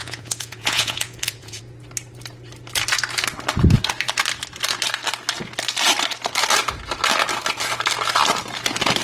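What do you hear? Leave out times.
Foil Pokémon trading card booster pack wrapper crinkling and tearing as it is worked open by hand.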